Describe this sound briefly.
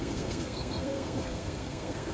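A pigeon cooing over and over, short soft notes in small groups, with a few thin high bird chirps and a low steady rumble of wind.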